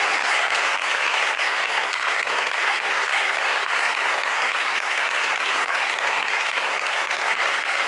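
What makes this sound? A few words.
applause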